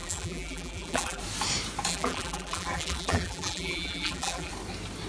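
Rottweiler puppy chewing raw food from a hand, with irregular sharp crunching clicks of its teeth.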